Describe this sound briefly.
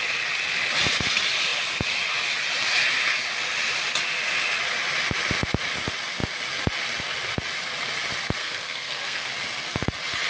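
Steamed taro greens sizzling in hot oil in a kadai, a steady hiss, with irregular sharp knocks and scrapes of a spatula against the pan.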